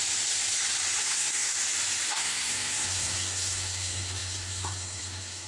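Cubed potato, ridge gourd and drumstick pieces frying in oil in a steel kadai: a steady sizzle that slowly grows quieter, with a faint tick or two of the metal spatula.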